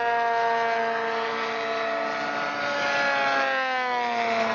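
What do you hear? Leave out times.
Gas engines of two 120cc RC aerobatic planes running in flight, a buzzing drone whose pitch rises and falls with throttle and as the planes pass.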